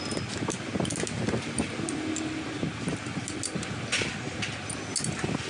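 Irregular metal clicks, taps and rattles as a square steel bar is fitted between the jaws of a four-jaw lathe chuck and the chuck is turned by hand.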